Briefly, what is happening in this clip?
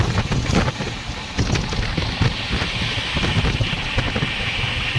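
Neelanchal Express passenger train running at speed: a loud, steady rushing rumble of the coach on the rails with short knocks, and wind buffeting the microphone.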